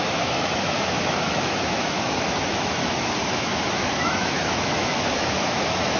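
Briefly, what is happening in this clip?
Düden Waterfall and the river below it: a steady, even rush of falling and flowing water.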